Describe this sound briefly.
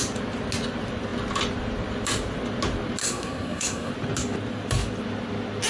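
Plastic zip ties being snipped with side cutters: a dozen or so sharp clicks at irregular intervals.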